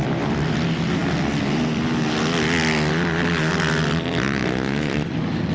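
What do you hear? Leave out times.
Racing quad (ATV) engines revving hard, their pitch repeatedly climbing and falling as they accelerate and back off.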